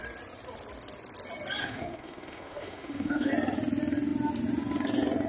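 Street ambience of background voices and motorcycle traffic, with a motorcycle engine running louder from about three seconds in.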